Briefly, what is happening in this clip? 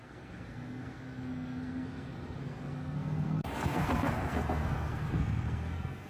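A road vehicle approaching and passing close by.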